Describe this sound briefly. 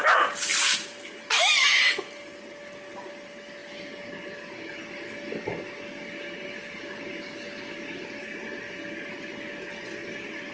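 Dog barking in bursts.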